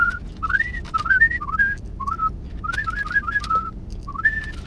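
A person whistling a tune in short notes, many of them sliding up into the note, with light clicks of plastic parts being handled.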